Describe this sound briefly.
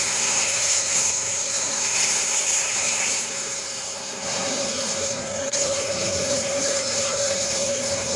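Stick (SMAW) welding arc crackling and hissing on a carbon steel pipe during the capping pass.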